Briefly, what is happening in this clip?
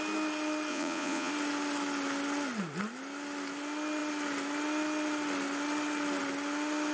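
Immersion blender running in a saucepan of hot cream and melted parmesan, whipping it into a frothy emulsion.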